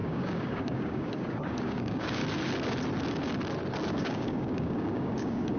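Road and wind noise from a moving vehicle: a steady low rumble with wind buffeting the microphone and scattered small ticks.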